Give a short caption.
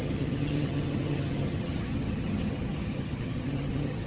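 Vehicle engine and road noise heard from inside the cabin while driving, a steady hum that shifts pitch a couple of times.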